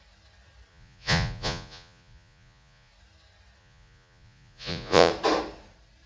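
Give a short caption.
Loud, irregular bangs and crashes of household furniture and doors being knocked about and slammed. They come in clusters.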